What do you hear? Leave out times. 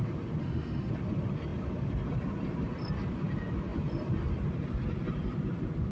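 Steady road and engine noise of a car being driven, heard from inside the cabin.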